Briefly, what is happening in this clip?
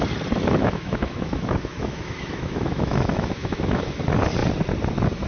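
Wind buffeting the microphone of a moving motorbike in gusts, over the steady rush of the ride.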